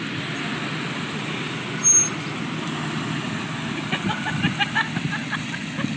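A car driving by on a paved driveway, a steady low rumble of engine and tyres.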